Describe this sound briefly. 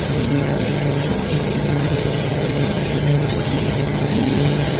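Airbrush spraying paint: a steady hiss of air, thinning briefly now and then as the trigger eases off.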